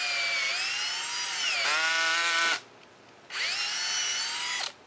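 Power drill boring into a tree trunk. The motor whines in a long run that drops in pitch about two seconds in as the bit loads up in the wood. It stops, then runs again in a shorter second run.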